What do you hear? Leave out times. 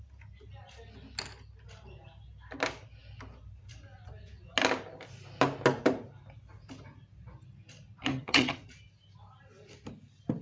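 A metal wrench clicking and clinking against the bolts and steel plate of a refrigerator door's top hinge as the bolts are undone and lifted out.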